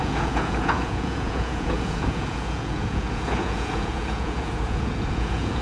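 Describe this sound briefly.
Several Caterpillar hydraulic excavators working together, their diesel engines running steadily, with a handful of sharp metallic clanks from buckets and tracks.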